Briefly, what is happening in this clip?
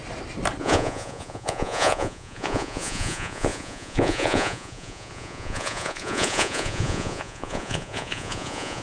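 Handling noise from packaging: plastic bags crinkling and cardboard box flaps being moved, with scattered clicks and knocks.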